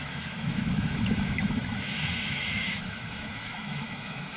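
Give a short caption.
Scuba diver breathing on a regulator, heard underwater.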